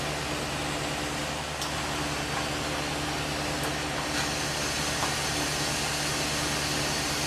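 Oxygen-propane glassworking torch burning steadily: a constant rushing hiss with a steady low hum underneath.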